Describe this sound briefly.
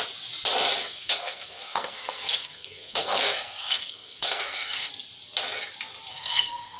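Steel spatula scraping and tapping against a steel kadhai, scraping out toasted charoli nuts in ghee, in a string of sharp clicks and short scrapes.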